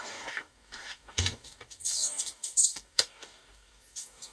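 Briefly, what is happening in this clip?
Cloth bending wraps being handled and adjusted around a short steel bending bar.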